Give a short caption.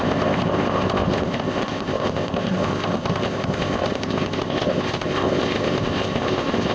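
Small motorcycle engine running while riding over rough cobbles, with a constant clatter of knocks and rattles from the stones.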